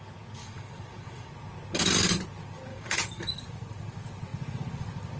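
A masseur's hands striking a person's back during a massage: a short loud flurry of slaps about two seconds in, then one sharp smack about a second later. Under it runs a steady low engine hum.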